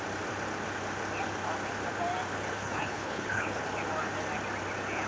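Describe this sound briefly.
Steady background din of an outdoor construction site in a city: a constant low hum and an even rumble like distant traffic and machinery.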